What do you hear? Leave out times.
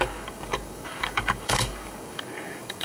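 Computer keyboard typing.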